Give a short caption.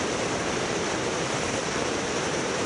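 Steady road noise of a moving vehicle: a continuous rushing hiss with a low hum under it, unchanging throughout.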